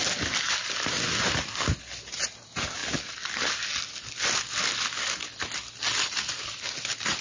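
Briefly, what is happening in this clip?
Clear plastic bag crinkling and rustling in irregular bursts as its gathered neck is twisted and tied shut with string.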